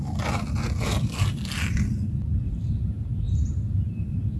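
Adhesive tape being pulled off its roll in several quick rasps in the first two seconds, as a long tape line is laid along a boat hull.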